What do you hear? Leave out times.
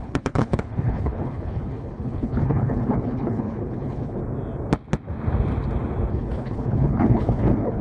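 Fireworks display.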